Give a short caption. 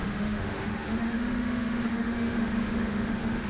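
F450 quadcopter's four electric motors and propellers buzzing steadily in flight, heard close up from on board.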